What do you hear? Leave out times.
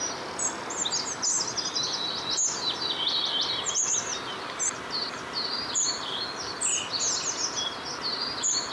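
Several songbirds singing at once: a continuous chorus of short high-pitched phrases and trills overlapping, over a faint steady hiss.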